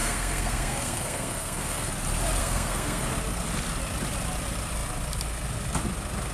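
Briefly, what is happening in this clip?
Diesel trucks rolling slowly past on a rough road, their engines rumbling steadily.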